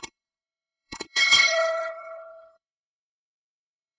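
A few short clicks, then a single metallic ding that rings and fades out over about a second.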